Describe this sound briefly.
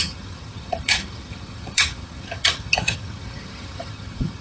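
Keypad buttons on a corded landline phone handset pressed to dial a number: about seven faint, short clicks at uneven intervals.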